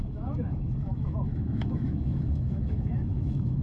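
Boat engine running with a steady low hum. A brief quiet voice comes in near the start, and there is a single sharp click a little under two seconds in.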